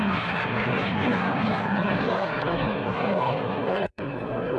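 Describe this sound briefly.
Jet noise of a Blue Angels F/A-18 Hornet's two GE F404 turbofans as it flies past.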